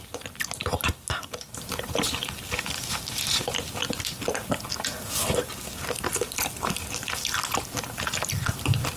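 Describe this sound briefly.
Close-miked eating of king crab: chewing and biting with many sharp, irregular crackles and clicks.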